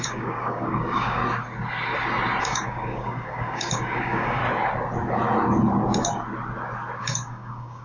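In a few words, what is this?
computer mouse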